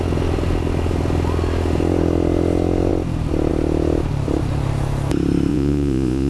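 Yamaha R15 v2 motorcycle's single-cylinder engine running while ridden, its engine note changing pitch in steps a few times.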